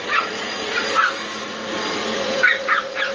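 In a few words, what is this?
dog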